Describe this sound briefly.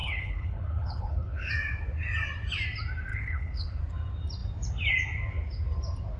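Wild birds calling.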